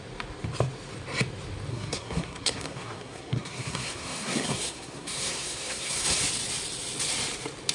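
A cardboard box handled and opened, with sharp taps and clicks of the flaps and contents. From about five seconds in comes a longer rustle of plastic wrapping as a plastic alarm clock is pulled out.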